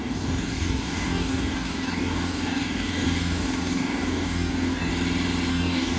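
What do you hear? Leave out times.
Turbocharged diesel tractor engine running steadily under heavy load while dragging a soil leveller.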